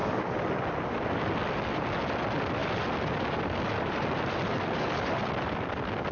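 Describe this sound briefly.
Jet ski running fast over a river.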